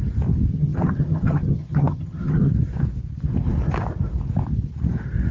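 Footsteps of a person walking on a grassy, stony chalk path, about two steps a second, over a continuous low rumble of wind on the microphone.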